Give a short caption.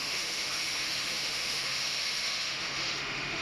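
Homemade engine-driven circular sawmill running, its belt-driven blade sawing through logs.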